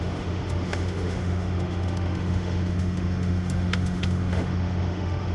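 A motor idling with a steady low drone, its hum even throughout, with a few light clicks over it.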